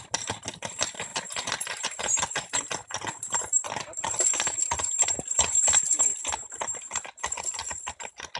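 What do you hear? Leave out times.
Hooves of a pair of draft horses clip-clopping as they pull a wooden-wheeled wagon past, with the wagon rattling along.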